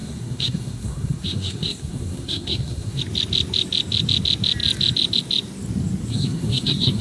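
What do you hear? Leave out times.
An insect, cricket-like, chirping in rapid even pulses.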